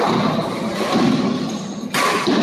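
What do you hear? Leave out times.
Badminton rackets striking the shuttlecock during a doubles rally.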